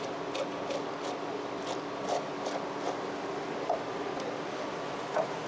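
Fish knife scraping along a wooden cutting board as a red sea bream fillet is skinned: a quick run of short scrapes, then two brief knocks, over a steady background hum.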